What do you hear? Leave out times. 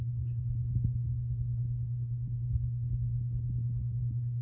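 Hunter Builder Plus ceiling fan running: a steady low motor hum with a low rumble underneath and a few faint ticks.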